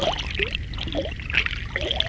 Underwater recording in Svratka river in Zidlochovice. I was recording in several different depths. It was from 3 meters to 10 centimetres. Temperature was -10 Celsius.
Jihomoravský kraj, Jihovýchod, Česko